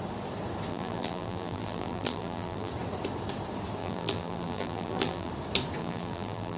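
Plastic pen-spinning mod pen clicking against fingers as it is spun: a scattering of sharp, irregular clicks, the loudest about five to six seconds in.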